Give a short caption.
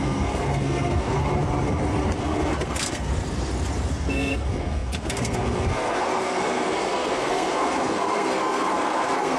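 Tram and street traffic with a vehicle horn tooting.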